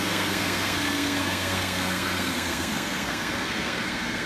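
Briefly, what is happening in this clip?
Woodworking machining center for window and door parts running steadily, a humming drone of motors with several held tones.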